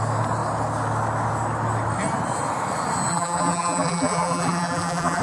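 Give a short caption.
A radio-controlled model airplane flying overhead.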